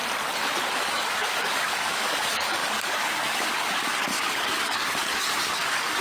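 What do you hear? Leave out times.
Small creek flowing steadily, with a few short clicks scattered through it.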